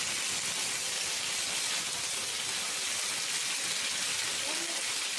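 Prawns sizzling in hot oil and sauce in a pan as they are stir-fried, a steady high hiss.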